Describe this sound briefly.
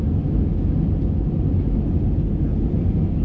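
Airbus A320 cabin noise during the climb after takeoff, heard from a window seat: a steady low rumble of the engines and rushing air that does not change.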